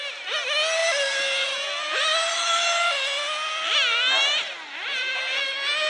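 Several 1/10-scale radio-controlled racing cars' small engines buzzing at high pitch, overlapping one another and rising and falling as the cars accelerate and brake through the corners. About halfway in, one swoops sharply up and back down.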